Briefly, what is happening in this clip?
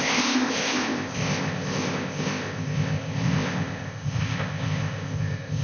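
Tube-frame rock buggy's engine revving hard and repeatedly under load as it climbs a steep dirt hill.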